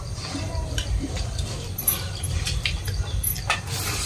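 Soft clicks and smacks of eating by hand: fingers working rice on steel plates, and chewing. A pigeon coos faintly about half a second in.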